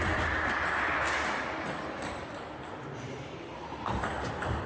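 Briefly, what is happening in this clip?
Table tennis ball clicking off bats and the table in a large echoing sports hall.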